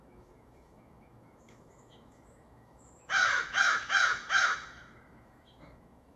Sound effects > Animals
A flock of angry crows cawing from treetop to treetop.